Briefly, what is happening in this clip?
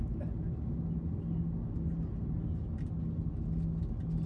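Cabin noise inside an Airbus A340-300 taxiing, with its four CFM56-5C4 engines at low power: a steady low rumble with a low hum that keeps breaking off and returning, and a few faint clicks.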